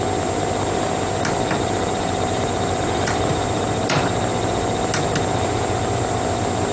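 Steady hum with a thin high whine, broken by a few short sharp clicks, the loudest about four seconds in.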